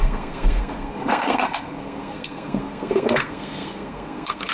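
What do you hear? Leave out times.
Small plastic clicks and taps from handling the opened case of a plug-in power meter while a battery is pressed into its battery holder.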